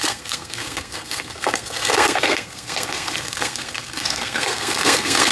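Plastic packaging bag of hardware crinkling as it is pulled open and handled, in irregular crackles that are loudest about two seconds in and again near the end.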